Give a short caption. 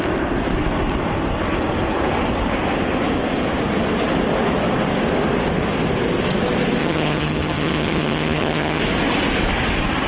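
Airbus A380 flying low overhead in a banking pass; its four turbofan engines make a loud, steady jet rumble.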